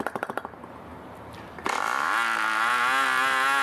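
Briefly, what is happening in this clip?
D-C Tornado Twin, a 5cc twin-cylinder boxer glow engine, being hand-flicked and firing in short irregular bursts.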